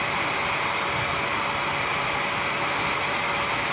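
Desktop FDM 3D printer's cooling fans running: a steady whirring hiss with a faint constant tone.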